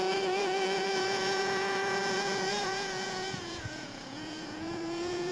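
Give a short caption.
OFNA Mutilator truggy's new .32 nitro engine running during break-in as the RC car drives around, a high buzzing whine that rises and falls in pitch with the throttle.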